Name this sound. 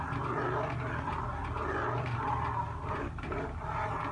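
spatula stirring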